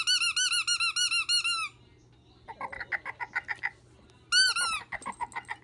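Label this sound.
squeaky toy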